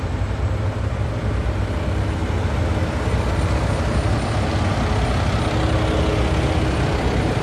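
Diesel engine of a Mack ready-mix concrete mixer truck running steadily with a deep rumble, growing a little louder toward the end as the truck is approached.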